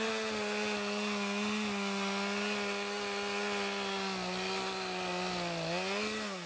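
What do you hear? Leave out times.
Gas chainsaw cutting through a firewood log at full throttle.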